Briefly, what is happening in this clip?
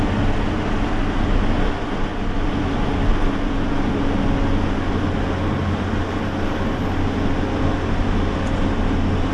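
Caterpillar 320C hydraulic excavator's diesel engine running steadily under load while its bucket and thumb push on a dead tree.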